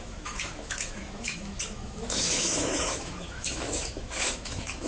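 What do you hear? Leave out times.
Mukbang eating sounds: instant noodles being slurped and chewed.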